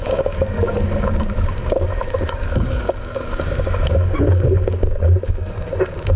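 Underwater sound heard through an action camera's waterproof housing: a constant low, muffled rumble of moving water with many scattered clicks and knocks.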